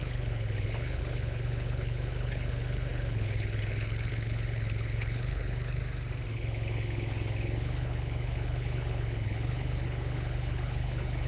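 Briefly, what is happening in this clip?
Kohler 27 hp Command Pro V-twin engine of a Boxer 427 mini skid steer running steadily and loud.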